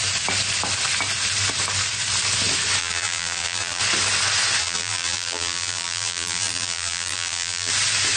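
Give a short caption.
Fermented pork (bekasam babi) frying in hot oil in a wok with shallots and ginger, a steady sizzle, with short taps and scrapes of a spatula on the wok now and then as it is stirred.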